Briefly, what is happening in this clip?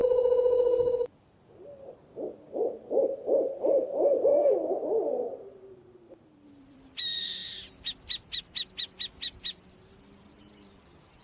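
A string of different owl calls.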